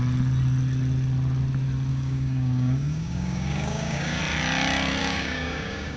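Off-road buggy engine running at steady high revs, then revving up and down under load as it climbs a sand slope, fading near the end.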